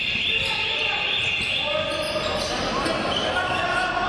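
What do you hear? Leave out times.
A basketball bouncing on a hardwood gym floor amid players' voices, echoing in a large hall.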